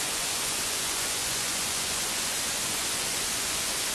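Loud, steady white-noise static, an even hiss across all pitches with nothing else heard.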